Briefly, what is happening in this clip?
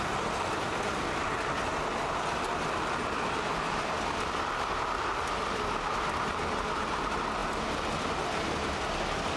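Model subway train running steadily along the layout track, its motor and wheels on the rails making a continuous loud rolling noise close to the microphone.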